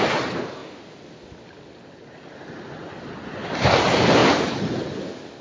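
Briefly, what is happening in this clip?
Small waves washing in on the beach.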